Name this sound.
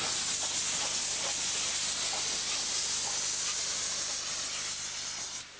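steam locomotive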